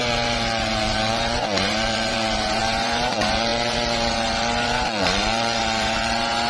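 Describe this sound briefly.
Stihl two-stroke chainsaw running at full throttle while cutting through a teak log.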